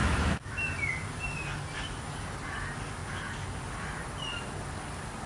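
A steady low rumble cuts off suddenly about half a second in, giving way to quieter outdoor ambience in which birds call with a few short, high, falling chirps.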